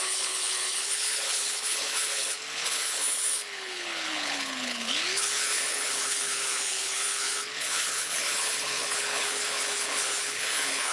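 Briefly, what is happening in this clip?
Electric angle grinder with a grinding disc dressing down weld seams on a steel truck tailgate: a steady high-pitched motor whine over the scrape of the disc on metal.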